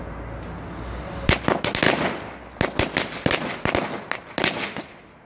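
Firecrackers going off on the ground in a rapid, irregular string of about fifteen sharp bangs, starting about a second in and stopping shortly before the end.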